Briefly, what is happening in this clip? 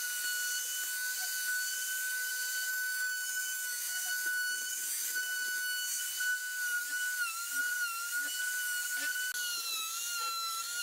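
Electric plunge router running at full speed in a planing sled as it surfaces a board.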